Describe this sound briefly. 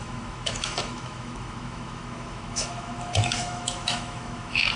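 Scattered light clicks of a computer mouse at irregular intervals over a steady low electrical hum.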